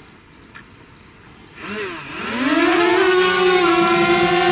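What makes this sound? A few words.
drone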